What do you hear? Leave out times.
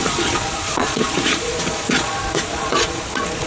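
Minced garlic sizzling in hot oil in a wok, stirred with a metal spatula that clicks and scrapes against the pan at irregular moments.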